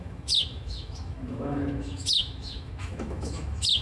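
Sparrow chick chirping from the nest. Three sharp chirps, each falling in pitch, come about a second and a half apart.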